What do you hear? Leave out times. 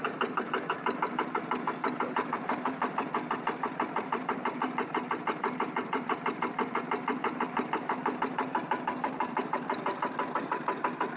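Yanmar TF150-type horizontal single-cylinder diesel engine running steadily while belt-driving a water pump.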